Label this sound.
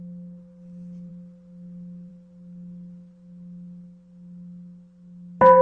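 bell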